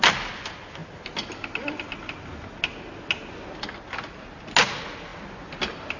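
Model of Thimonier's chain-stitch sewing machine being run, its mechanism clicking and clacking irregularly, with a louder knock near the start and another about four and a half seconds in. The machine is not stitching neatly.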